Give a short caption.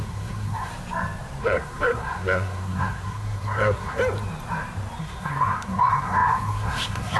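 A dog barking and yipping over and over in quick runs of short, high barks.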